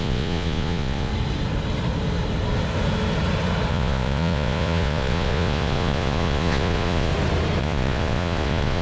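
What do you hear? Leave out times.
Self-propelled forage harvesters running under load, chopping standing corn and blowing the silage into a truck alongside, a steady heavy machinery drone.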